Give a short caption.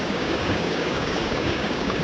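Steady rush of river water running through a shallow riffle around a kayak.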